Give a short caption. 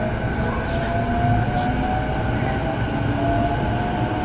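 Sotetsu 12000 series electric train heard from inside a motor car: a steady rumble of wheels on rail with the whine of its Mitsubishi IGBT-VVVF inverter and traction motors slowly rising in pitch, as the train picks up speed.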